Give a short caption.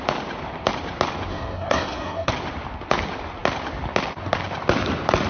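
Fireworks going off.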